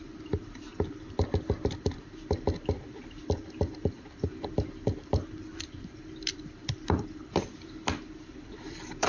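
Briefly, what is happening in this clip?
Metal mechanical pencil writing on a sheet of paper, the lead tip making clusters of sharp taps and short scratches as the letters are formed. A steady low hum sits underneath.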